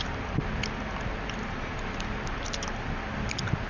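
Eating sounds as grilled chicken is torn apart by hand and chewed: scattered short clicks and smacks, with one low thump about half a second in, over a steady background hiss.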